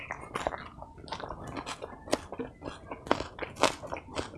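A person chewing a mouthful of food with wet smacking and many sharp clicks of lips and tongue, several a second, recorded up close as eating-sound ASMR.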